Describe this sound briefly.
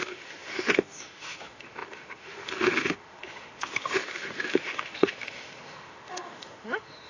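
A cat eating whitebait: irregular chewing and smacking clicks with a few louder short bursts of noise.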